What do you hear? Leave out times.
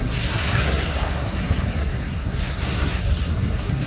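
Wind buffeting the microphone in a steady low rumble.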